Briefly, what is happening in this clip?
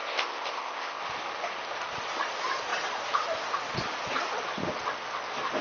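Litter of 3½-week-old puppies scrabbling on a hard floor: their claws click and tick irregularly.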